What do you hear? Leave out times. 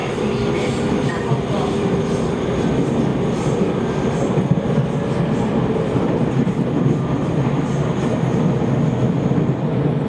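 JR East E501 series electric train running, heard from inside the passenger car: a steady rumble of wheels on rail.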